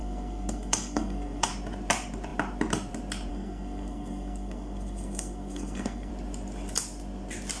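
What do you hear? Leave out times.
Hands peeling a seal sticker off a cardboard box and handling the box.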